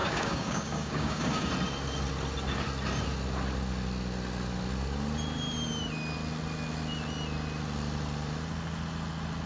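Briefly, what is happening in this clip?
Samsung SE350LC-2 excavator's replacement diesel engine, run without its engine cover, working under load with its hydraulics. The bucket scrapes and grinds through broken rock in repeated stretches.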